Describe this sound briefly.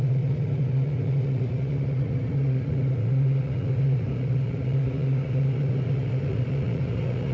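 Turboprop airliner's engines and propellers at takeoff power, heard inside the cabin.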